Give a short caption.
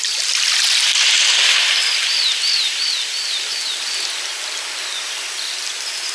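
Small waves washing onto a pebble beach.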